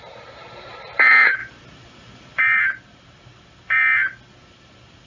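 Three short bursts of EAS SAME data tones from a NOAA Weather Radio receiver, about a second apart, the first one loudest: the end-of-message signal that closes the broadcast flood warning. A faint radio hiss runs between the bursts.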